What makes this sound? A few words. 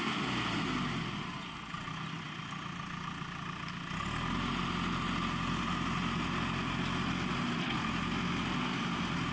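backhoe loader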